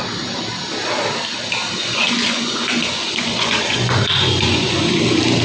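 Steel ladle stirring thick sambar in a pot: liquid sloshing and splashing as it is scooped up and poured back, with scattered clinks of the ladle against the pot, the sharpest about four seconds in.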